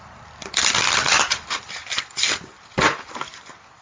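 A deck of oracle cards being shuffled by hand: a dense, rapid flutter of cards about a second in, then a few lighter taps and one sharp snap of the cards about three seconds in.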